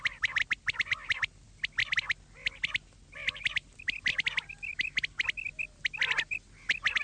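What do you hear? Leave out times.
Quail calling: rapid bursts of short, sharp notes, repeated over and over with brief pauses, over a low steady hum. This is a recorded quail call of the kind played as a lure to draw quail into nets.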